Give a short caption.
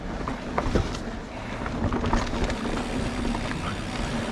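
Mountain bike riding along a dirt singletrack trail: a steady low rumble of tyres and ride noise, with scattered sharp clicks and rattles from the bike.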